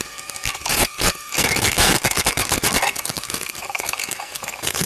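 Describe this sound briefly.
Cardboard packaging and plastic wrap handled and pulled open: crinkling, tearing and scraping, with small knocks of parts being moved and set down.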